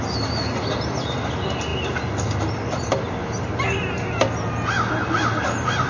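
A crow cawing, a quick series of caws about five seconds in, over a steady low background hum.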